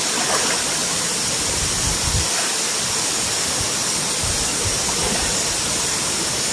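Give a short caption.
Shallow river water flowing over rocks in a steady rush, with a few brief splashes as a man wades through it.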